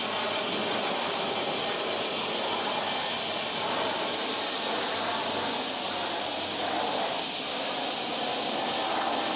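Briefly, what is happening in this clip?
Steady high-pitched hiss of a summer cicada chorus.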